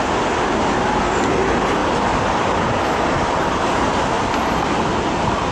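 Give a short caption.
R-32 subway train pulling out along the elevated steel structure: a steady rumble of wheels on rail.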